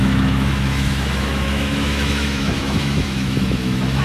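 Snowmobile engine running steadily as it tows an inflatable banana boat across snow, its pitch shifting a little around the middle.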